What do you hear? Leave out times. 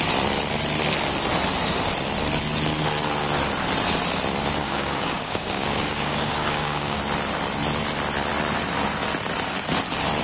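Honda four-stroke brush cutter with a single nylon trimmer line, running at high revs while cutting grass.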